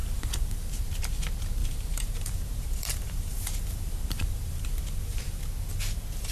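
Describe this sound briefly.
Scattered light clicks and rustles of trading cards and plastic card sleeves being handled on a tabletop, with a cluster of clicks late on, over a steady low hum.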